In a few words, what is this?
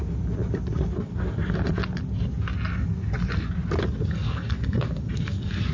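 window shade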